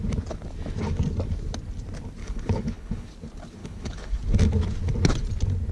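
Crampons clacking and scraping on granite and crunching in snow, irregular sharp knocks, over a low rumble of wind on the microphone.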